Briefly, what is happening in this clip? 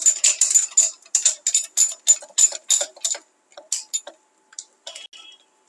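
A pizza cutter wheel rolls through a baked, cheese-topped savoury bake on baking paper, making a rapid run of crisp ticks and crackles.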